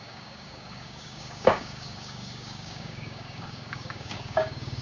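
Insects chirring faintly in the forest, with one sharp knock about one and a half seconds in and a smaller knock near the end, from someone working with a pole in the undergrowth.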